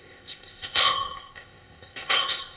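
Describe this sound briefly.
A few light clinks and clicks of costume jewelry being handled.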